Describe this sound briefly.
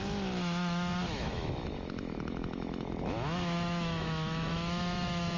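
Muffler-modified Stihl top-handle two-stroke chainsaw revved to full throttle in five runs.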